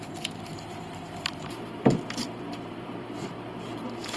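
A few light clicks and one sharper knock about two seconds in from tools and parts being handled, over a steady low workshop hum.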